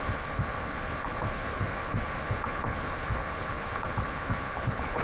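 A few scattered computer mouse clicks, roughly one every second or so, over a steady electrical hum with a faint high tone and soft low thumps.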